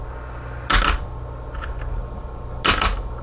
Sound effects > Objects / House appliances
OBJWrite-Blue Snowball Microphone, CU Pencil, Drop Nicholas Judy TDC
A pencil dropping.
drop, Blue-Snowball, Blue-brand, foley, pencil